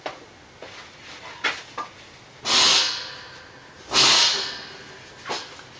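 A person breathing close to the microphone: two loud breaths about half a second each, near the middle, with a few light clicks around them.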